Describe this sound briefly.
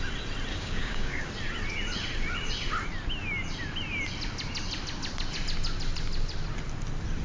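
Birds singing and calling outdoors: many short chirps that sweep downward in pitch, some in quick repeated series. Under them runs a steady low rumble.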